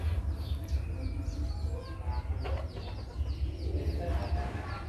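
Red junglefowl clucking softly while foraging, mixed with many short, high chirps, over a steady low rumble.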